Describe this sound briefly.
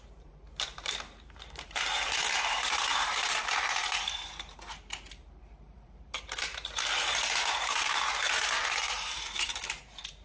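Small plastic toy cars rolling and clattering down the stacked zigzag ramps of a plastic race-track toy.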